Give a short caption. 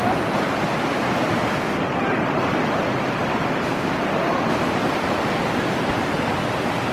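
Shallow river rapids rushing steadily over rocks.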